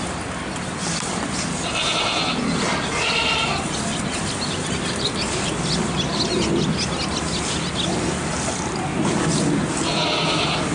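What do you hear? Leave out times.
Short bleating animal calls, four in all.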